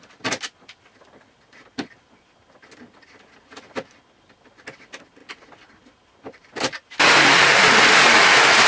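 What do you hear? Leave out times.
Scattered small clicks and handling noises.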